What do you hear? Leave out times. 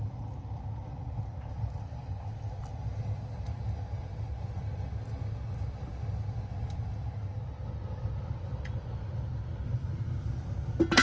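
Steady low rumble of a cast iron pot of vegetable broth boiling on a wood stove.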